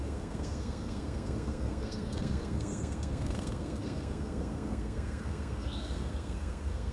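Scattered short, high chirps and call notes from small songbirds, with a quick rising note about five and a half seconds in, over a steady low rumble.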